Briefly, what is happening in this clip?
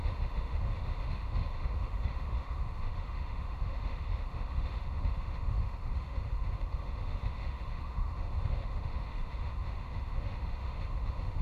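Motorcycle engine running while riding, under a heavy low rumble.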